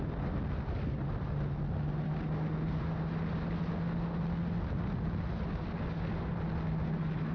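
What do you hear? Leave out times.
Sport motorcycle engine running steadily at highway cruising speed, heard onboard with heavy wind rush over the microphone.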